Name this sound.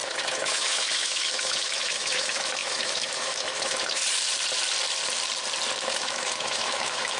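deep frying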